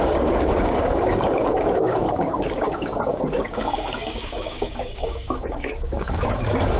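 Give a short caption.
Water bubbling and trickling, an irregular, continuous liquid sound.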